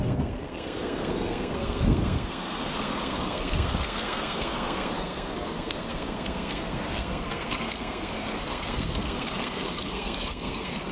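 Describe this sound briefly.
Zipline trolley running along the steel cable with wind rushing over the microphone: a steady rushing noise with a few low buffets of wind.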